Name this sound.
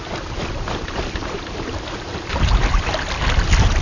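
wind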